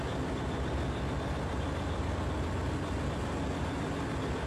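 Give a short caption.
Heavy surface-mining machinery working: a steady, dense mechanical roar over a strong low hum.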